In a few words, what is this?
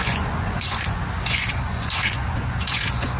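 ratchet wrench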